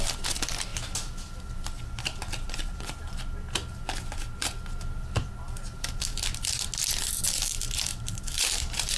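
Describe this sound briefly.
Hockey trading card packs being torn open and their foil wrappers crinkled, with cards slid, flicked and tapped down on a glass tabletop, in several bursts of rustling and clicking.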